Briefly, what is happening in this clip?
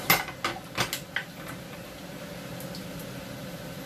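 Wooden spatula stirring pan-roasting cashew nuts in a nonstick frying pan.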